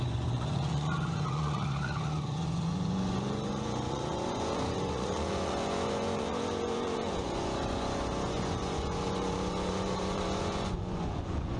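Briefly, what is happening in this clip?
A 1929 Ford Model A hot rod's engine, heard from inside the car: it idles with two short revs.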